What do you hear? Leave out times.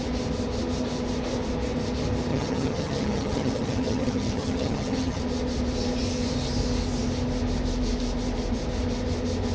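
Abrasive cloth rubbed back and forth over the XLPE insulation of high-voltage cable ends, a continuous scratching, over a steady low hum.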